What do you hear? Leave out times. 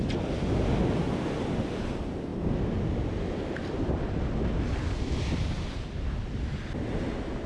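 Sea waves breaking and washing against rocks close by, with strong wind buffeting the microphone.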